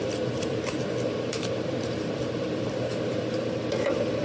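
A baseball card in a rigid plastic holder being handled and set against a plastic stand: a few faint clicks, then one sharp plastic click about four seconds in. A steady low hum runs underneath.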